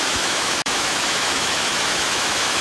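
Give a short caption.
Steady rush of a shallow creek flowing over riffles, with a small waterfall spilling down a rock ledge.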